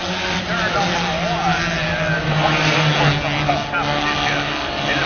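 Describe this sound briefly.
A field of four-cylinder stock cars running together at an even, moderate pace, their engines making one blended steady drone that drifts slowly up and down in pitch.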